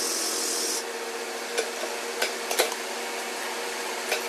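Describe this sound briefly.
Metal puller parts and tools clinking and scraping as they are handled and set down on a steel bench, with a rag rubbing inside the bore, over a steady shop hum.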